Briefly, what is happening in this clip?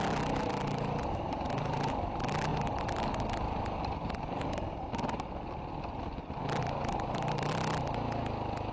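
Off-road vehicle engine running as it drives a rough dirt trail, the engine note rising and falling with the throttle under a loud, continuous rumbling noise.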